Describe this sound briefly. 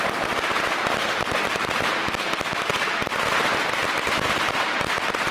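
A long string of Chinese firecrackers going off in a rapid, continuous crackle of bangs.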